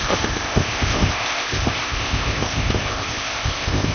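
Small mountain stream rushing and trickling over rock slabs, under an irregular low rumble of wind buffeting the microphone.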